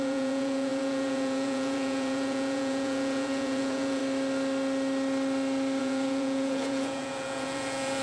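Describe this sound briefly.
Electric battery changer's motor running with a steady hum, dipping briefly a few times, as it rolls a forklift battery into the truck's battery compartment.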